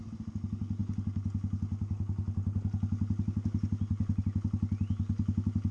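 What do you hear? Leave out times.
Motorcycle engine running steadily while being ridden.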